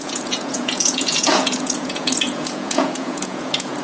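Refined cooking oil poured in a thin stream into an empty metal kadai, with a scattering of small clicks and crackles; two sharper clicks come about a second and a half apart midway.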